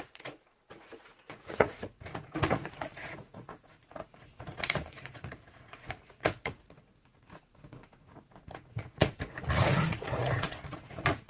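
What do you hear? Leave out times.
Thin cereal-box cardboard being handled and cut on a sliding paper trimmer: several rustling, scraping strokes with sharp clicks and knocks in between.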